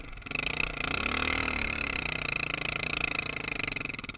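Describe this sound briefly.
Sport ATV engine revving under throttle, rising and easing off repeatedly.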